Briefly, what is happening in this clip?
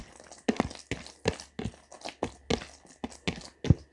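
Knife chopping on a cutting board.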